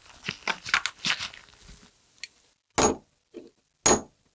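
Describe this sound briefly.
Steel punch struck on the new flint-wheel rivet of a Zippo lighter insert, held on a small bench anvil, peening the rivet over.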